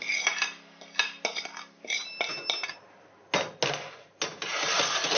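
Metal spoon scraping and clinking against a ceramic bowl as pumpkin pieces are tipped onto a metal baking tray, then the tray clanks against the oven rack about three seconds in and scrapes as it is slid into the oven.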